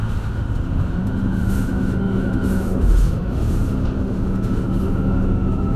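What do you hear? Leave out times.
MAN Lion's City Hybrid bus in motion.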